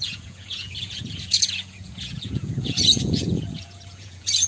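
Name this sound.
parrots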